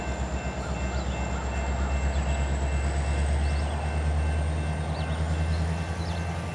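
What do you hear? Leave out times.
CN SD70M-2 diesel locomotive running as it slowly moves a long freight train.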